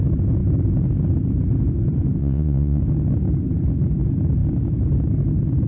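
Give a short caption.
Boeing 777-200ER's jet engines spooling up to takeoff power, heard inside the passenger cabin.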